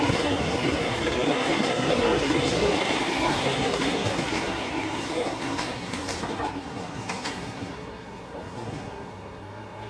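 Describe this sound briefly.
Alstom X'trapolis electric train pulling away and picking up speed.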